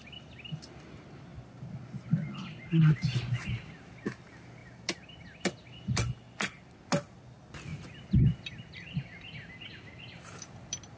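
Five sharp metal-on-metal hammer blows about half a second apart, a short sledgehammer driving a concrete anchor into a drilled hole in a rammed-earth pillar, followed about a second later by a dull thump. Birds chirp throughout.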